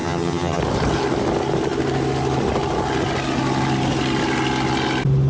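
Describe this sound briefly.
Light helicopter lifting off and flying away, its rotor and engine noise dense and loud.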